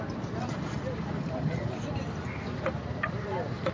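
Busy fish market background: indistinct voices over a steady background noise, with a few sharp knocks and clicks in the last second and a half.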